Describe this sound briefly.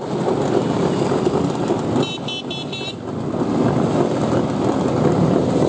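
A procession of vintage Jawa two-stroke motorcycles, some with sidecars, riding past one after another, their engines running together in a dense, continuous drone. Now and then a bike's engine rises and falls in pitch as it is revved.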